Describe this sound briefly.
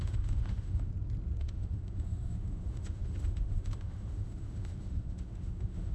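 Steady low rumble of a vehicle on the move, with road and wind noise.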